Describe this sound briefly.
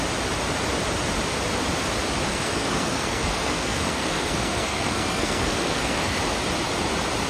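Multnomah Falls' lower tier pouring into its plunge pool: a steady, loud rush of falling water.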